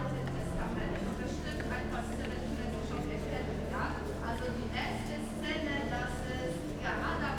Święta Lipka, Poland, church yard
people coming out of church after the concert
12 August 2014